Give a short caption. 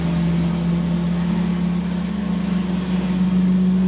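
Pushback tug's engine working steadily under load as it pushes the airliner back by its nose gear.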